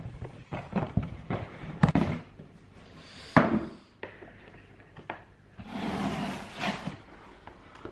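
Cardboard shipping box being handled and opened: scattered knocks and taps on the cardboard, with rustling, scraping stretches as the flaps are pulled open, the longest about five and a half seconds in.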